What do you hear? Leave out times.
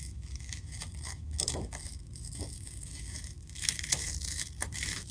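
Scissors cutting through a paper template in short, scattered snips, with the sheet rustling as it is turned and handled.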